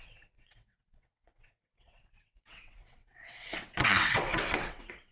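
A boy lets out a loud, raspy outcry about four seconds in, lasting a second and a half, in reaction to the burn of a hot chili pepper he has just bitten. Before it, only a few faint clicks.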